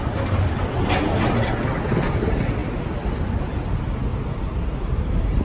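City street traffic noise, with wind rumbling on the phone's microphone.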